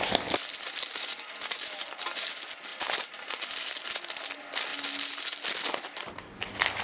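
Food delivery packaging being unwrapped by hand: continuous crinkling and rustling of wrappers and bags, with many sharp crackles.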